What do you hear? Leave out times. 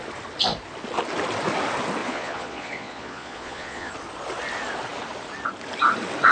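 African penguins calling.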